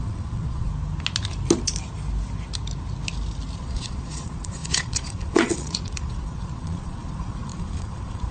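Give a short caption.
Snap-off utility knife blade cutting into a bar of soap: scattered sharp crackles and clicks as slices break away, over a faint steady hum.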